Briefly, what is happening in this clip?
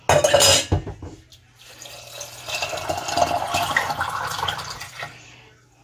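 Water poured through a stainless steel canning funnel into a glass mason jar of dry beans, broken up by loud metal-and-glass clanks as the funnel and pot are handled.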